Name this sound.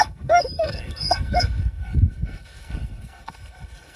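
dog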